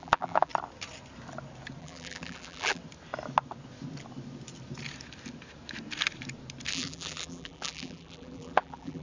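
Aluminium foil crinkling and crackling as it is peeled off the tops of glass tea-glass moulds, with scattered small clicks and knocks of the glasses on the tray.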